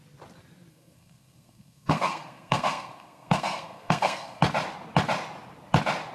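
Seven single gunshots, fired one at a time about half a second to under a second apart, each with a short echo.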